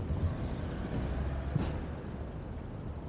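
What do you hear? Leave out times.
City street traffic: motor vehicles running and passing.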